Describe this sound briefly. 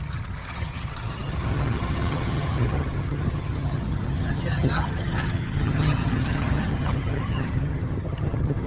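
Wind rushing over the camera microphone on a moving recumbent e-trike, a steady low rumble with road noise underneath.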